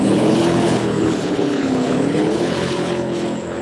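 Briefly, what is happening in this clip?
High-performance powerboat engines running at speed, their note wavering up and down as the throttle changes.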